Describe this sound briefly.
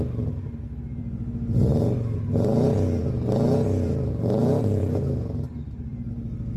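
1992 Subaru Legacy RS (BC5) turbocharged flat-four idling after a cold start, through a decat 3-inch downpipe, a 2.5-inch centre and rear section and a Raptor back box.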